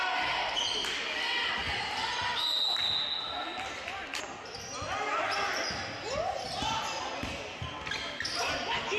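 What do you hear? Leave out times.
A basketball bouncing repeatedly on a hardwood gym floor during live play, with indistinct voices of players and spectators echoing in a large gym. A few short high squeaks, sneakers on the hardwood, cut through.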